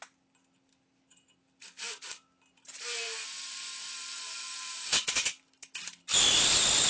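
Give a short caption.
A Milwaukee angle grinder with an abrasive cut-off wheel cuts through steel pipe and steel plate, its whine wavering as the wheel bites.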